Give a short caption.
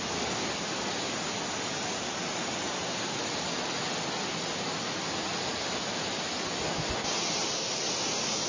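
Floodwater cascading down a flight of stairs and rushing across a flooded floor, a steady loud rush of water.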